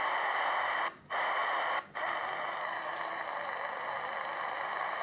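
CB transceiver's receiver hiss with the squelch open: steady static with a few faint whistles in it. The hiss cuts out briefly twice, about one and two seconds in, as the channel is stepped up.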